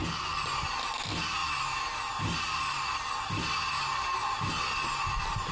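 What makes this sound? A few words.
electric motor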